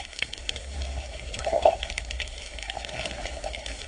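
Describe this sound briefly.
Muffled underwater sound of water sloshing and bubbling around a submerged camera, over a steady low rumble, with scattered sharp clicks and crackles throughout.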